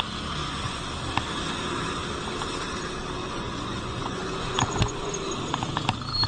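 Steady rumble of road traffic and motor vehicle engines, with a few short sharp clicks and a faint droning tone that rises and falls in the middle.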